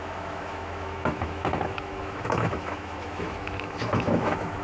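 Scattered light knocks and clicks of a plastic instrument cluster and tools being handled and set down on a workbench, over a steady low hum.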